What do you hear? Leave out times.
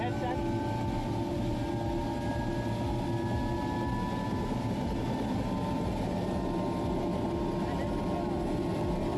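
Helicopter engine and rotor running up on the ground, heard from inside the cabin.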